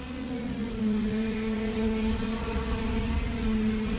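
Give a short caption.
Claas Jaguar 940 self-propelled forage harvester running under load as it chops grass.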